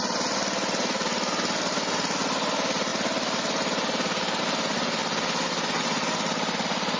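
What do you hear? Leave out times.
Single-cylinder diesel engine of a two-wheel power tiller running steadily under heavy load, pulling a fully loaded straw trolley across a field.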